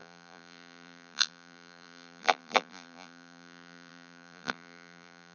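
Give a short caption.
Light, sharp clicks and taps, about six at irregular intervals, as small moulded embellishments are set down and pressed onto a card on a cutting mat, fingertips tapping them into place.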